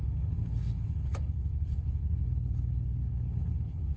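Truck engine and road noise heard inside the cab while driving, a steady low rumble. One light click about a second in.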